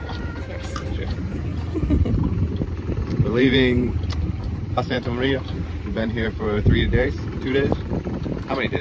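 Indistinct talking in short bursts over a steady low rumble of wind and boat noise on a sailboat at sea.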